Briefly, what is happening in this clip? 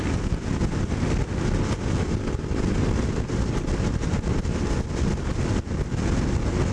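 Kawasaki motorcycle cruising at road speed, heard from the rider's position.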